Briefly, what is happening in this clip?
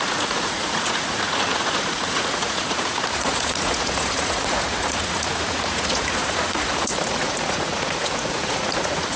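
Steady light rain falling on leaves and into standing water, an even hiss full of small drop ticks.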